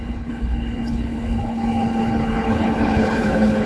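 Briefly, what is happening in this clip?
Czech Railways (České dráhy) Siemens Vectron electric locomotive hauling a passenger train past at close range. Its traction equipment whines in several steady tones over the rumble of the running gear, growing louder as it approaches and draws level.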